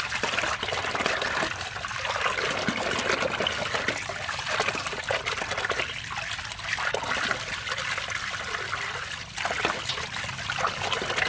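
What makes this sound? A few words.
running water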